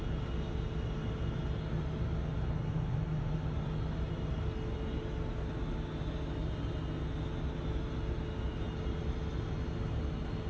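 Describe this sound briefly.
Combine harvester engine and threshing machinery running at a steady drone, with a few steady whining tones over a low rumble. A tractor is driving alongside.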